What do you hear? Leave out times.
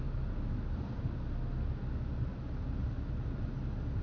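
Rainy city street: a steady low traffic rumble.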